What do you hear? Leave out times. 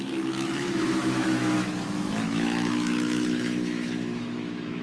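Several 570-class UTV race engines revving and backing off as the cars race.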